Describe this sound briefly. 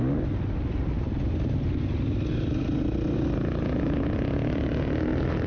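Dirt bike engine running on a trail ride, its revs rising and falling over and over with the throttle and gear changes.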